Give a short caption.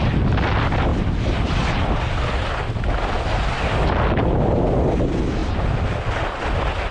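Wind buffeting a GoPro's microphone with a heavy low rumble, while skis hiss and scrape over the snow, swelling and fading with each turn.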